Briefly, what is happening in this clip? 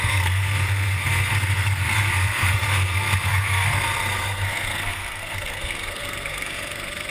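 Onboard sound of a racing kart's engine running at speed, its pitch rising and falling as the driver accelerates along the straights and lifts through the corners.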